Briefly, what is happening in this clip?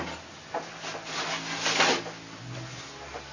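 Wire coat hanger scraping and clicking against the metal drum and tub of a Dyson CR01 washing machine, fishing for the metal fragments that jammed the drum. A series of knocks and scrapes.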